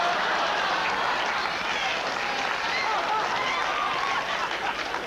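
Studio audience laughing and clapping together in response to a punchline: a dense, steady crowd reaction.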